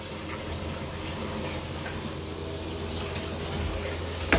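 Oil sizzling steadily as pieces of food deep-fry in a wok, over a constant low hum. There is one sharp metallic knock near the end.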